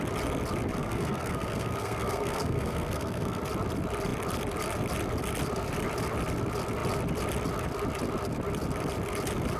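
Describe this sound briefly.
Steady wind and road noise from a camera on a moving bicycle.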